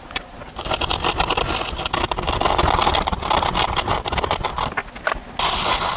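Scraping and scratching on a circuit board: a metal pick and a plastic pry tool working dried, leaked capacitor electrolyte off the board in many quick scratchy strokes, followed near the end by a steadier hissing scrub.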